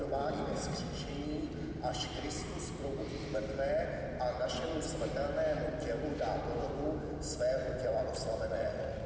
Brevnov Monastery, Church of st. Marketa
funeral inside of the church and sound of the winter landscape around.
Česko, European Union